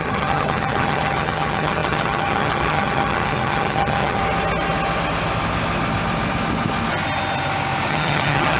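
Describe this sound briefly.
FPT 6.7-litre six-cylinder diesel of a 2015 Case IH Farmall 140A tractor running steadily at idle.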